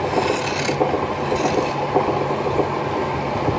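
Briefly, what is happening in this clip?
Hand chisel cutting a wooden spindle turning on a wood lathe: a steady rasping scrape over the lathe's steady hum.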